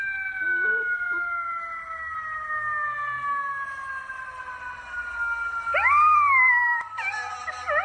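A siren sounds one long, slowly falling tone. About five and a half seconds in, a golden retriever puppy starts howling along, its high howls rising and falling and then wavering.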